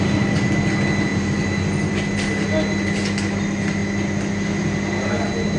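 Steady machine hum with a thin, constant high whine above it, and a few faint clicks about two to two and a half seconds in.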